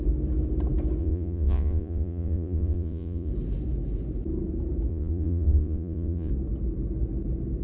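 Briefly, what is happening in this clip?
Car interior noise while driving: a steady low rumble of engine and road, with a few light clicks.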